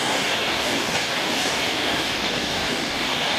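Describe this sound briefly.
A long freight train of tank cars, flatcars and boxcars rolling past: a steady rumble and rattle of steel wheels on the rails.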